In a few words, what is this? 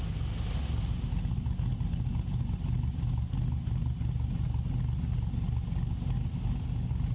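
car engine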